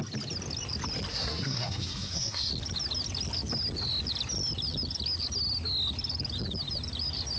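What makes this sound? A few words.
birds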